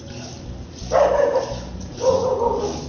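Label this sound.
dog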